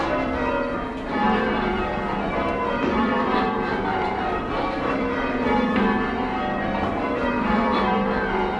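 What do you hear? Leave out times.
A ring of English church bells rung full circle by hand ropes, struck one after another in rows, each row stepping down from the highest bell to the lowest.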